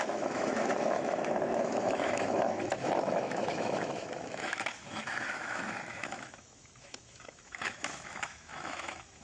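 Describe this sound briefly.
Skateboard wheels rolling over rough asphalt, with sharp knocks and clacks as the board strikes the ground.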